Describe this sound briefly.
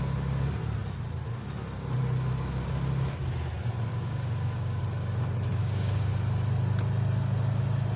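Road vehicle's engine running steadily while driving on a rain-wet road.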